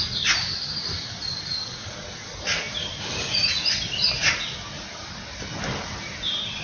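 Small songbirds chirping in short, high calls and quick notes, scattered irregularly, over a steady low background rumble.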